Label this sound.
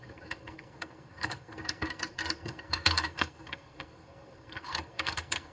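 recoil pad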